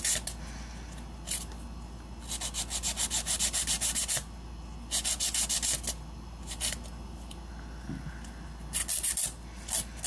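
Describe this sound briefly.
Hand nail file rasping on an acrylic nail in quick back-and-forth strokes, shaping the edges of a short almond nail. The filing comes in runs broken by short pauses.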